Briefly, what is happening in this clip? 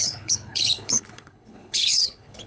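Rosy-faced (peach-faced) lovebirds chirping and squawking: many short, sharp, high-pitched calls in irregular rapid clusters, with brief pauses between them.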